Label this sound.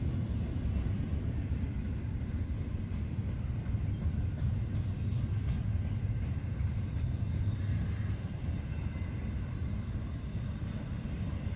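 freight train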